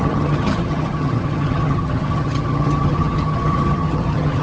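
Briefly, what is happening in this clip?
Road and engine noise heard inside a truck's cab while it drives slowly onto a bridge.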